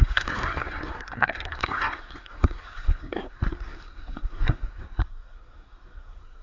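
River water splashing and sloshing around an action camera held at the water's surface, with repeated splashes and knocks for about five seconds. It then settles into a softer, steady wash of water.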